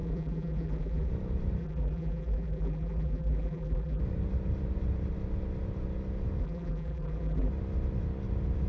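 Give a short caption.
2012 Triumph Bonneville SE's 865 cc parallel-twin engine running through British Customs Predator aftermarket mufflers, miked right at the exhaust, at a steady cruise. The exhaust note holds an even pitch throughout, with no revving or gear changes.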